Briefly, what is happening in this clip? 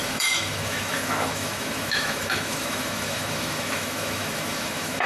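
Kitchen containers handled over a frying pan.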